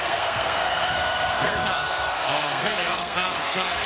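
A basketball being dribbled on a hardwood court over the steady din of an arena crowd, heard through a TV broadcast; a voice comes in about one and a half seconds in.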